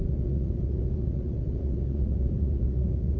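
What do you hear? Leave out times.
A steady low rumble with a constant hum running through it, unchanging throughout.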